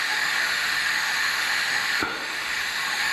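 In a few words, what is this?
steam locomotive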